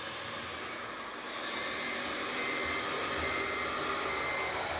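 Steady whirring of RC scale-model motors, with a faint high whine that comes and goes in the second half.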